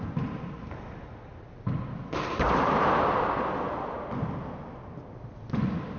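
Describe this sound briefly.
Rubber handball smacking off the floor, walls and gloved hands in an enclosed four-wall court, each hit echoing and dying away.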